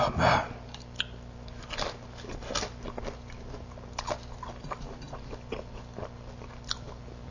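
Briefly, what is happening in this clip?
Close-miked chewing and mouth sounds of a person eating naan soaked in curry sauce.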